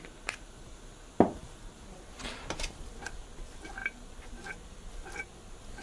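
Wooden spoon knocking and scraping against a stainless steel pot as pasta is tossed: a sharp knock about a second in, then a run of light, quick clicks.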